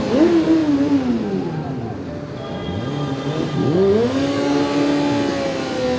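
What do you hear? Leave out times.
Many motorcycles riding past slowly in a procession, their engines revving so the pitch rises and falls over and over.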